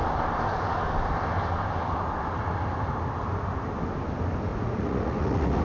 lietzow: b 96 - the city, the country & me: federal highway
cars, trucks, passenger and freight train passing by
the city, the country & me: march 5, 2013
Vorpommern-Rügen, Mecklenburg-Vorpommern, Deutschland, 5 March 2013